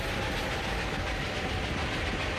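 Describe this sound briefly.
Passenger coaches rolling past on the rails, with a steady rumble of wheels and clickety-clack over the rail joints.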